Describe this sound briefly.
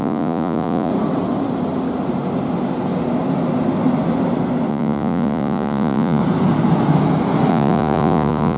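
Pierce fire engine's diesel engine pulling away and gaining speed.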